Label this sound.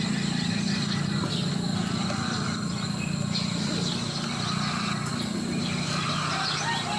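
birds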